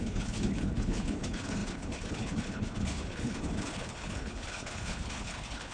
Sound effects > Natural elements and explosions
RAINMetl 32bF Approaching Storm Metal Roof Outdoors
Sound of an approaching storm, rain light to heavy on a metal roof, near and far thunder recorded from the outside so no echo or reverb of the rain on the metal roof recorded with a Zoom H6